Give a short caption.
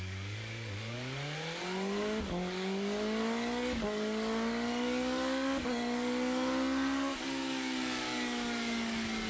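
BMW M 1000 R's 999 cc inline-four through its Akrapovic exhaust: a quick rev blip.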